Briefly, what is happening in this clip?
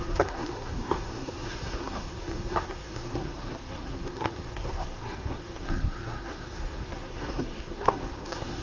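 Close-up chewing and biting of a mouthful of mutton biryani, with scattered light clicks of a metal spoon against the plate.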